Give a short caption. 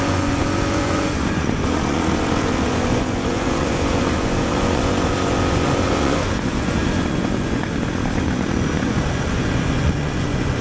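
2004 Suzuki DR650's single-cylinder four-stroke engine, breathing through an aftermarket Dominator exhaust, running under way on the road as picked up by a helmet-mounted action camera's built-in mic. The engine note rises slowly and shifts in steps several times as the revs change.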